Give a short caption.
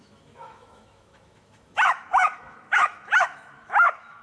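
A dog barking.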